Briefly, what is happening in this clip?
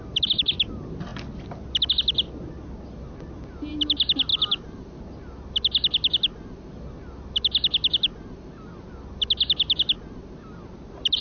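European greenfinch singing.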